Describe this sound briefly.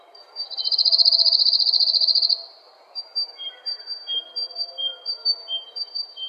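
A small bird singing.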